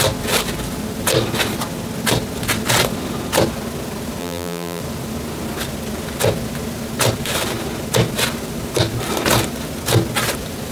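Cloud cream slime, a glue-and-lotion slime with snow powder mixed in, being squished, stretched and folded by hand: scattered soft pops and crackles at irregular intervals, a quieter stretch in the middle and a quick cluster of pops near the end.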